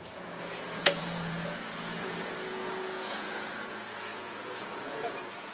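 Workshop background with faint, indistinct voices and a low steady hum, broken by one sharp click about half a second in and a smaller click near the end.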